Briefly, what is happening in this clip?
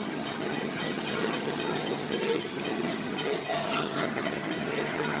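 Union Pacific freight train rolling past close by.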